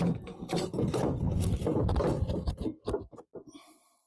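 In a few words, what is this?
clatter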